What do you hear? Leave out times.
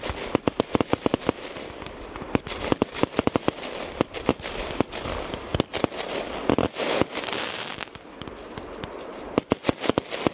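Fireworks display: a rapid, continuous barrage of bangs and crackling.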